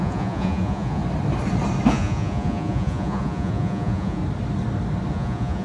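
Low, steady rumbling noise of a sampled field recording, with a single click about two seconds in and a faint steady tone from about halfway on.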